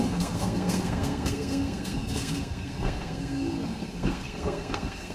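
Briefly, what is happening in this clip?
Steam-hauled train of passenger coaches running out along the track, its wheels clacking over the rail joints and points. The sound fades as the train draws away.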